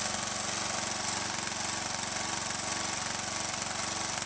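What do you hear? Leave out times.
36-inch Howard Price walk-behind mower's engine running steadily at a constant speed.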